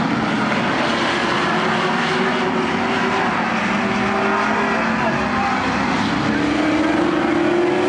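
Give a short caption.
Late model stock car V8 engines racing on a short oval track.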